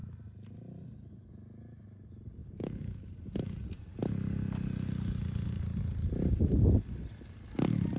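Motorcycle engine running as the bike rides on a gravel road: a Honda XRM 125 underbone with a freshly built four-valve head on its break-in ride. It is quieter at first, with a few sharp clicks, then grows louder about four seconds in, rises briefly and drops off suddenly near the end.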